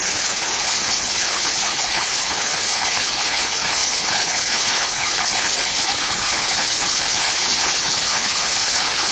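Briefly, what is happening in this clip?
Panasonic robotic MIG welding torch arc-welding a steel beam, a steady loud hissing crackle of the arc and spatter.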